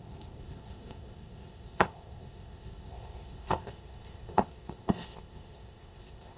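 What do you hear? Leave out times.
A cleaver chopping through cucumbers onto a thick wooden chopping block.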